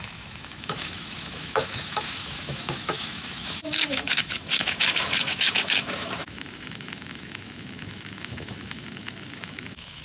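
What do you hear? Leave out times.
Edamame pods sizzling in a nonstick skillet with chili sauce while a spatula stirs them. The spatula knocks and scrapes against the pan: a few scattered strikes.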